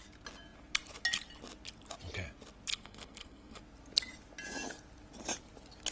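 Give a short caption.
Close-up eating sounds of two people having samgyetang: sipping broth from spoons, chewing, and metal spoons and chopsticks clicking against the pots in short, irregular bursts, over a steady low hum.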